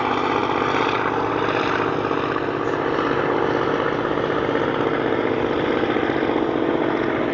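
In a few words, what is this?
floatplane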